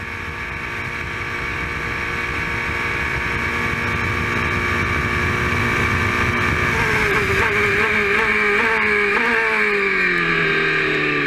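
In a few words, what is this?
race car engine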